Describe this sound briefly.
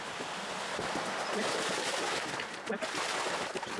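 Collies splashing as they wade into a shallow stream.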